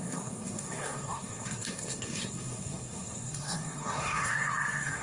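Boiled quail eggs being peeled by hand, with a few small sharp clicks of cracking shell. About halfway through, a drawn-out animal call, slightly falling in pitch, is the loudest sound.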